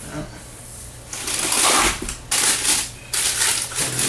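Tissue paper and a cardboard shoebox rustling in several bursts as a pair of sneakers is packed back into the box, loudest about two seconds in.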